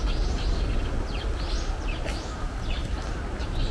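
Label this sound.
birds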